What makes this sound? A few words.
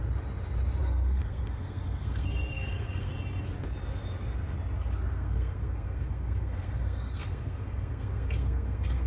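eating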